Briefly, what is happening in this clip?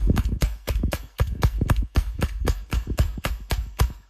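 Paintball guns on a remote-controlled dual turret firing in rapid full-auto strings, a fast run of sharp pops. The firing comes in several bursts with short breaks between them.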